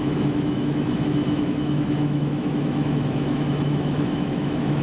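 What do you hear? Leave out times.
Floor-standing air conditioner running.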